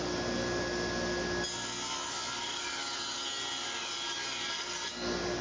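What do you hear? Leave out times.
Table saw running with a steady motor hum while pallet-wood boards are ripped along one edge to give them a flat side.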